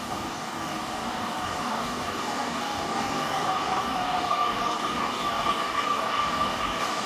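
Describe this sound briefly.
Nishitetsu electric train stopping at the station.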